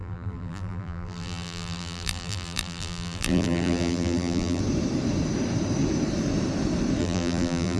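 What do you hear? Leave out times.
Metal cookware clinking and water being poured into a pot.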